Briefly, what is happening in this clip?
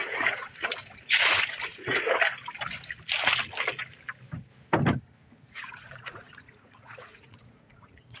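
Water splashing and slapping against the hull of a small outrigger boat in choppy water.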